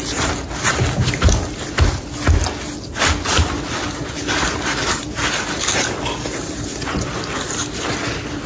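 Paper towels rustling and crinkling as gloved hands press and dab them onto raw pork spare ribs to dry the meat, with a few soft low thumps about one and a half to two and a half seconds in.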